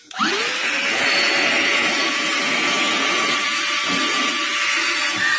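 Cordless handheld vacuum cleaner switched on with a click. Its motor spins up in a quick rising whine, then runs steadily with a rush of air.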